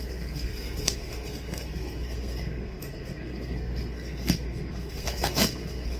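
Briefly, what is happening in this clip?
Plastic wrapping rustling and crinkling in short, irregular bursts as a packed item is unwrapped by hand, over a steady low hum.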